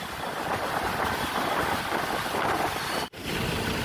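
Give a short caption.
Traffic and road noise heard from a moving vehicle, a steady rumble with wind buffeting the microphone.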